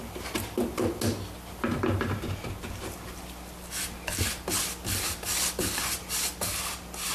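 A few sharp knocks and taps as a paint can and brush are handled, then a paintbrush stroking white semi-gloss paint onto bare pine boards in short, quick strokes, about three a second.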